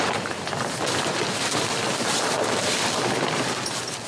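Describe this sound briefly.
Nylon fabric of a Coleman dome tent rustling and swishing in irregular bursts as it is handled and pulled over its poles during pitching.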